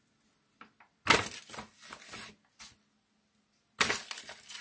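Flour bag crinkling as flour is shaken out of it into a mixing bowl, in two short bursts of rustling, the first about a second in and the second near the end.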